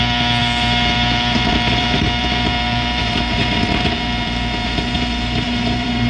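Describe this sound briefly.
Norelco Bi-Ampli tube radio tuned to the empty longwave band, giving a steady hum made of many held tones.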